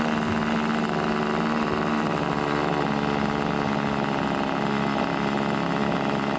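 Small nitro (glow-fuel) model boat engine idling steadily, its pitch shifting slightly about three seconds in.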